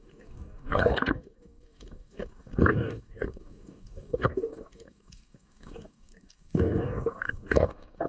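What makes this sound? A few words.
water splashing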